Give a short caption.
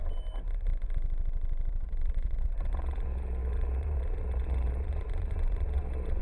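Piaggio MP3 three-wheeled scooter riding along a road: its engine runs steadily under a heavy, constant low rumble of wind on the scooter-mounted microphone.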